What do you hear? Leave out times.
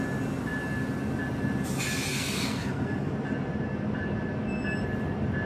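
VIA Rail Siemens Venture passenger coaches rolling past along the rails, with a steady rumble of wheels on track and a faint intermittent wheel squeal.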